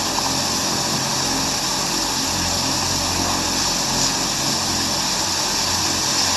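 Steady, faint background hiss with a light low hum: open-microphone noise while the recitation is paused.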